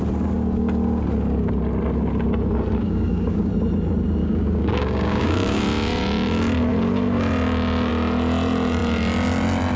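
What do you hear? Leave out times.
Can-Am ATV engine running while being ridden, its pitch rising and falling as the throttle is opened and eased.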